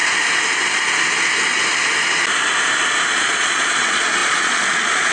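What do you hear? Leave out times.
Steady hissing background noise.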